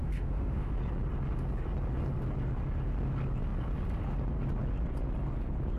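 Atlas V rocket in ascent, its RD-180 first-stage engine heard from the ground as a loud, steady, deep rumble.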